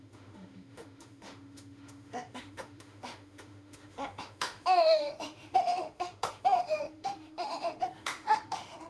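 A woman laughing, starting about halfway in and going on in a run of loud, high, wavering peaks. Under it a faint steady low hum and scattered clicks.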